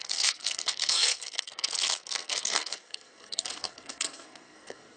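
Foil trading-card pack wrapper crinkling and tearing as it is ripped open by hand, for about three seconds, followed by faint handling clicks and rustles.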